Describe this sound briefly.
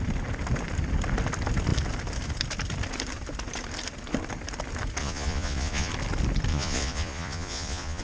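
Mountain bike riding fast downhill over a loose, stony trail: the tyres crunch on gravel and the bike rattles, with many sharp clicks over a steady rush of wind on the microphone.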